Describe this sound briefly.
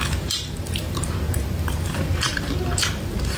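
Close-miked eating sounds: chewing and biting, with many short sharp clicks and crackles as shellfish is pulled apart by hand.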